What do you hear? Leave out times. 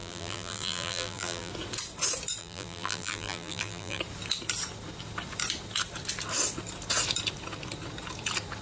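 Close-up eating sounds: chopsticks clicking and scraping against a bowl, with repeated sharp clicks throughout, and chewing of mouthfuls of braised pork belly, green peppers and rice.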